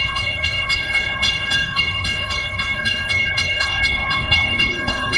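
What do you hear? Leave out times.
Diesel-electric freight locomotives running out of sight, a steady engine drone with a regular pulse.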